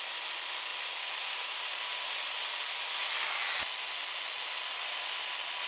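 SKIL circular saw running at full speed, trimming a thin strip off the end of a hardwood pallet board. Its high whine dips slightly in pitch about three seconds in and again near the end.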